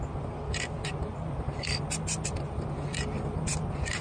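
Aerosol spray-paint can fired in about ten quick, irregular short hisses, each lasting a fraction of a second, over a faint steady low hum.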